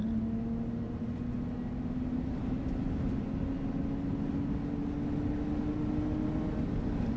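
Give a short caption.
BMW Z3 engine pulling hard through the gears at track speed, its pitch climbing.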